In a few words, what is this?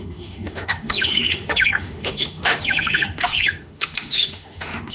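budgie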